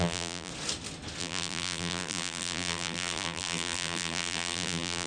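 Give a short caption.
Christmas wrapping paper being torn and crinkled by hand as a gift box is unwrapped, a dense, irregular run of crackles and rips.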